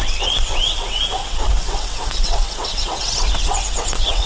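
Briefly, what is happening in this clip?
Several birds chirp and call, over a continuous rapid low bubbling call. Underneath is a faint low rumble from a distant steam locomotive hauling a freight train up a gradient.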